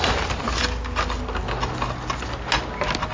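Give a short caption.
Irregular clicks, knocks and rustling from a VGA cable and its plugs being handled and untangled, over a faint steady hum.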